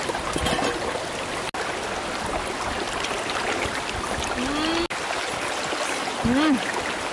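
Shallow rocky stream flowing and trickling steadily. Two short pitched vocal sounds rise over it, about four and a half and six and a half seconds in.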